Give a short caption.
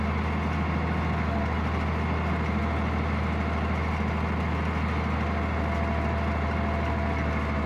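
Tractor engine running steadily at a constant speed, heard from inside the cab while pulling a John Deere round baler.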